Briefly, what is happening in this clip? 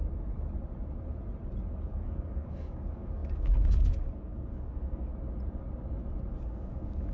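A car driving along the road, heard from inside the cabin: a steady low engine and road rumble, with a few short thumps from the road surface.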